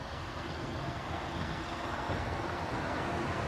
Seki - Dawn on Kameyama
A straightforward dawn chorus recording, but with the usual sound of Route 1 traffic competing with the birdsong. This was recorded as I awoke – still in my sleeping bag – on the West side of Kameyama at the foot of the path up Kannonyama.
Kameyama-shi, Mie-ken, Japan, 4 April 2015, 05:30